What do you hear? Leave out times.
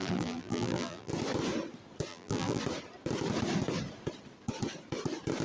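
Fireworks display.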